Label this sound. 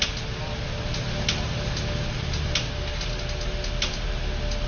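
clicks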